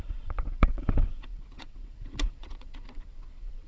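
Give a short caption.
Scattered clicks and knocks as a ferret is handled into a metal ferret carry box, with footsteps and rustling on dry leaf litter.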